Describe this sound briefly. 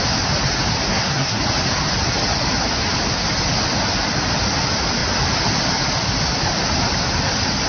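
White-water rapids of the Niagara River rushing: a loud, steady hiss of churning water.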